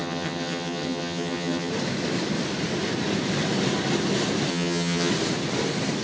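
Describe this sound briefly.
Cars of a mixed freight train (boxcars, autoracks, tank cars) rolling past close by: a steady rumble of steel wheels on the rails.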